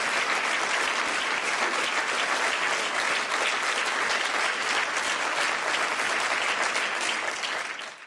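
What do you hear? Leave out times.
Audience applauding: steady, even clapping from a large seated crowd after a choir performance.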